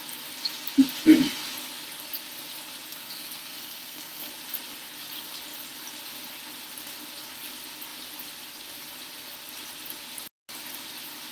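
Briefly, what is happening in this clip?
Boneless chicken thighs sizzling steadily as they brown in a frying pan.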